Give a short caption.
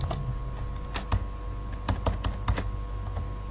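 Typing on a computer keyboard: irregular keystroke clicks at an uneven pace, over a steady faint electrical hum.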